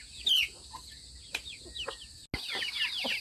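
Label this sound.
chickens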